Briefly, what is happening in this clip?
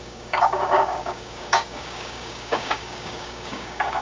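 Speaker cables and their plugs being handled by hand at the back of bookshelf speakers: scattered, irregular quiet clicks, taps and rustles as the wires are disconnected and reconnected.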